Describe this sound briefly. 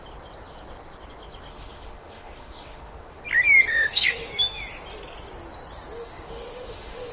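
Eurasian blackbird singing.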